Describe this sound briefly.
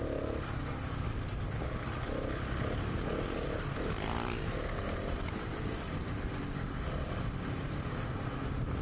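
Single-cylinder dual-sport motorcycle riding on a dirt forest road, its engine running steadily under way, with a heavy rumble of wind on the microphone.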